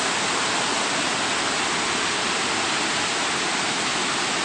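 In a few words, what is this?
stream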